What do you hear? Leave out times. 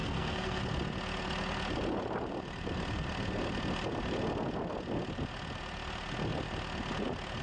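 The engine of a 1975 Case 580B Construction King backhoe running steadily as the machine is driven.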